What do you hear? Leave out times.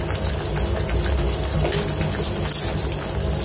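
Thick red curry bubbling at a boil in a kadhai, with a few short knocks and plops as pieces of fried paneer go into it.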